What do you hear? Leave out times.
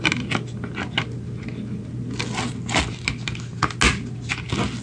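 Clear plastic Blu-ray case and discs being handled: sharp plastic clicks and rattles as a disc is worked at its centre hub.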